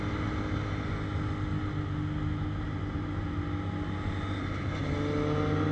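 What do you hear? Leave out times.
Motorcycle engine running while the bike is ridden.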